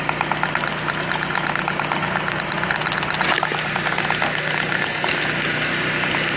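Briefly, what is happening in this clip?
Lift engine running steadily while the aerial work platform basket moves.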